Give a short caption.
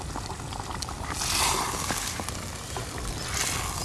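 Steaming chicken feet curry in a clay pot being stirred and scraped with a spatula.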